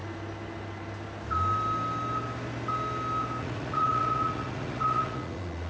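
A construction machine's motion warning alarm beeps four times, about a second apart, starting about one and a half seconds in. A diesel engine runs underneath and picks up as the beeping starts.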